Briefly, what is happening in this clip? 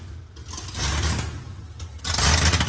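Ford 4.6-litre three-valve V8, freshly swapped in and running on open headers, with no exhaust fitted. It runs steadily.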